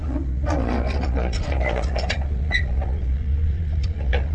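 Scattered clicks and light metallic knocks from rusty old farm machinery being handled, over a steady low rumble.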